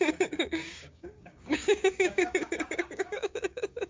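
A person laughing hard in rapid, high-pitched bursts. The laughter breaks off for under a second, about a second in, then resumes.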